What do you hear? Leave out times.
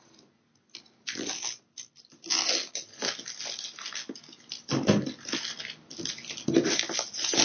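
Plastic shrink-wrap being slit with a pocket knife and peeled off a cardboard box.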